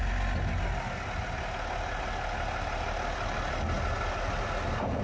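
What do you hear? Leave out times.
Diesel railcar running on a railway turntable: a steady engine idle.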